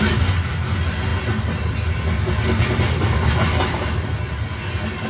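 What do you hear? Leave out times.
Lionel Santa Fe 8400 snowblower model locomotive running on its track: a steady electric-motor hum with the rattle of its wheels on the rails.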